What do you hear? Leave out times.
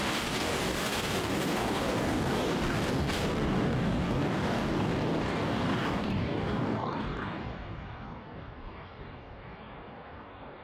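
Dassault Mirage 2000's single turbofan engine at full power through a takeoff: a loud, steady jet roar that swells to its loudest and harshest as the fighter rolls close past.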